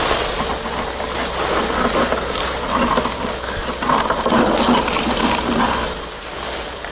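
A hand rubbing and pressing into thick, fluffy freezer frost: a soft crackling rustle, with a sharper crunch about four seconds in.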